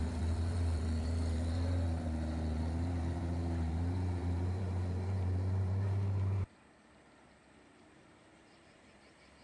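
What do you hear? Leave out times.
Heavily loaded diesel log truck's engine running under load as the truck passes close, its pitch stepping up and down several times with the revs.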